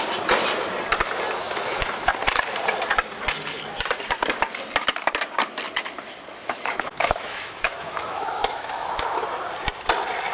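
Skateboard wheels rolling over concrete, with many sharp clacks and knocks of the board against the ground and ledge.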